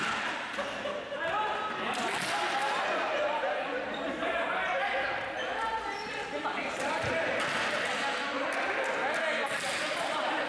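Many voices chattering and calling at once in a large echoing sports hall, with a few sharp ball bounces on the court floor.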